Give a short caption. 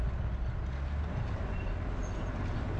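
Steady wind rumble and rolling road noise picked up by a bicycle-mounted action camera while riding.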